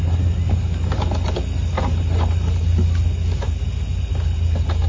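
Light, scattered taps and clicks of a clear plastic bottle and metal snake tongs being handled as a cobra is pushed into the bottle, over a steady low hum.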